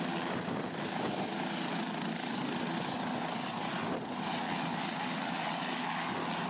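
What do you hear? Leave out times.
Bell 407 helicopter's single turboshaft engine and rotors running steadily at high power on the helipad, with a steady turbine whine over the rotor noise.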